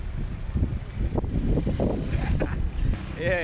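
A small motorbike riding off along a paved street, heard as a loud low rumble; a man's voice comes in near the end.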